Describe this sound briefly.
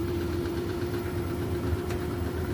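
Beko washing machine running with water in its drum: a steady low hum and a whine that slowly rises in pitch.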